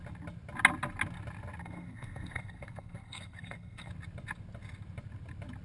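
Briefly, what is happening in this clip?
Scattered knocks and rustles of handling over a faint low hum.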